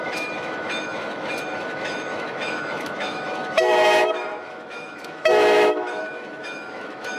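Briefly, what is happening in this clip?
White Pass & Yukon Route diesel locomotive sounding its air horn as the train departs.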